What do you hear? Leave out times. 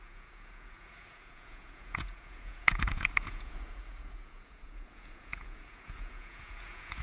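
Snowboard sliding and carving down groomed, hard-packed snow: a continuous scraping hiss that swells and fades with the turns. Sharp clicks and knocks are scattered through it.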